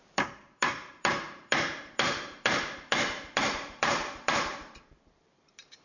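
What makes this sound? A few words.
hammer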